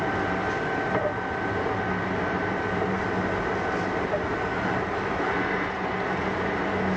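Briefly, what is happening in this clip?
Running sound of a Kintetsu 6200 series electric train under way.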